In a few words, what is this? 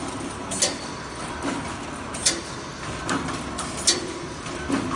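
welding machine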